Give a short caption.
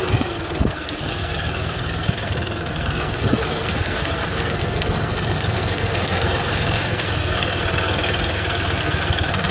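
John Deere tractor's diesel engine running steadily under load as it pulls a disc plow through floodwater, with a few sharp knocks along the way.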